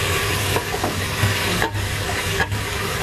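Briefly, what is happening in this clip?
Food sizzling steadily in hot oil in a frying pan, with occasional sharp clicks of a utensil against the pan as it is stirred.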